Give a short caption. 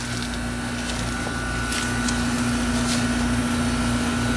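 Outdoor heat pump units running.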